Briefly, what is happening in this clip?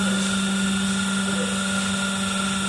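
Electric motor and pump of a hydraulic power pack running with a steady hum and whine as they drive the hydraulic cylinders that tilt a crucible melting furnace.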